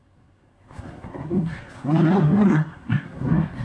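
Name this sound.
dog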